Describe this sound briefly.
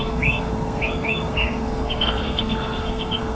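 Small birds chirping, a quick series of short, sharp notes repeated over and over with brief trills, over a steady low hum.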